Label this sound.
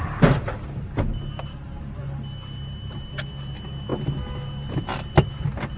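car crash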